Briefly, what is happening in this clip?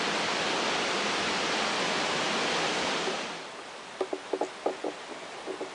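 Woodland ambience.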